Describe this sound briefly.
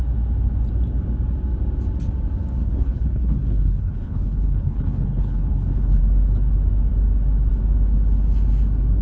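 Car driving on a road, heard from inside: a steady low rumble of engine and tyres.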